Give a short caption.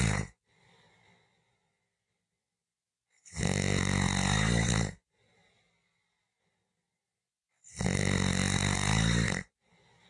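A person snoring.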